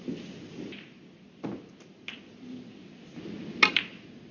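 Snooker cue and balls clicking: several sharp, isolated clicks of cue tip on cue ball and ball on ball, the loudest a pair of clicks close together near the end.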